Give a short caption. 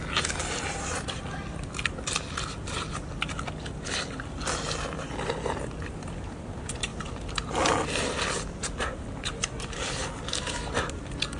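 Mantis shrimp shells being cracked, peeled by hand and chewed close to the microphone: a run of short, irregular crackles and crunches with a few louder bites.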